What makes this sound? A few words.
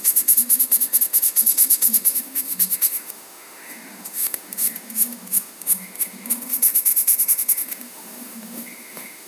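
marker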